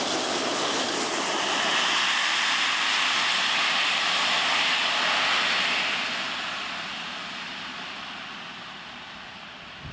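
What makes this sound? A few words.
freight train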